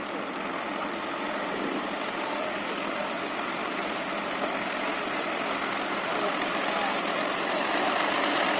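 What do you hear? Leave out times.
Avro Lancaster's four Rolls-Royce Merlin V12 engines running as the bomber taxies up and past, a dense propeller-and-engine drone.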